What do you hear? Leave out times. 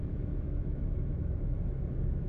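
Steady road and engine noise inside a car's cabin at motorway speed: a continuous low rumble of tyres and engine with no change in level.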